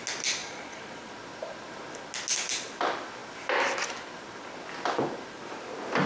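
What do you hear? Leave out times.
Scattered light knocks and short rustling swishes from things being handled on a table, about eight in all, coming irregularly with quiet between them.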